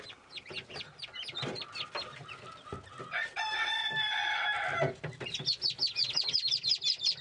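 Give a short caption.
Newly hatched chukar partridge chicks peeping.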